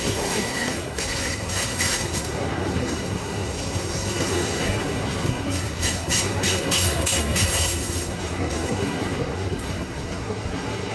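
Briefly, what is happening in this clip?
Freight cars of a CSX train rolling steadily past, wheels rumbling and clacking over the rail.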